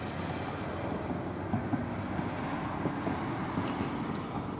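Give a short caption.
Steady outdoor background at a football field between plays: a low, even rumble with a few faint knocks.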